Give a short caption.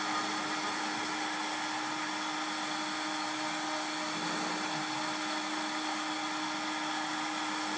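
Mini CNC wood router carving a long wooden post on its rotary axis.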